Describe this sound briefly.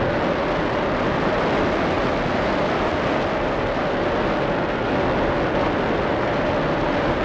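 In-flight noise of a radio-controlled ASW 15 model glider heard from its onboard keychain camera: a steady rush of air with a steady mid-pitched hum running under it the whole time.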